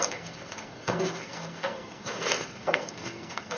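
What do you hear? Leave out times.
Light metal clicks and taps as a steel mesh panel is handled.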